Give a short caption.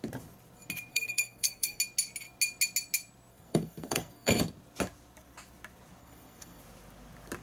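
Clicks, clacks and light rattles of a triangle scale being handled on a hard table and fitted into its clear plastic tube case.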